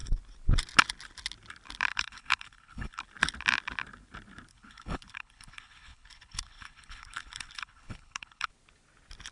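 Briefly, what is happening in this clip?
Handling noise of a Water Wolf underwater fishing camera hanging on its line: knocks, scrapes and rattles against the boat's metal deck and rail.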